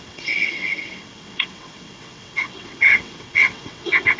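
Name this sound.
pencil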